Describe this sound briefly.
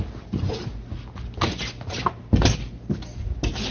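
A cat's paws scrambling and scuffing on carpet and against a wall as it pounces and leaps.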